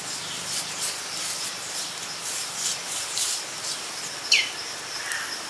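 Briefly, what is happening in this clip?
Forest ambience: insects droning steadily.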